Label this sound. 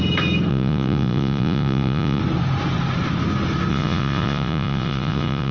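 vehicle engine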